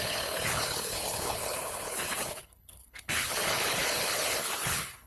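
Reciprocating saw running as its blade cuts through PVC pipe. It stops briefly about two and a half seconds in, runs again for about a second and a half, then stops near the end.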